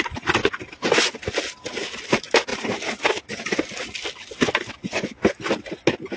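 Cardboard packaging being opened and handled, with foam inserts and plastic bags: irregular rustles, scrapes and light taps throughout.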